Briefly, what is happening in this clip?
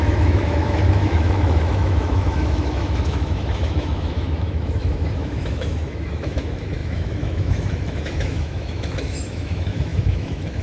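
Freight train passing close by.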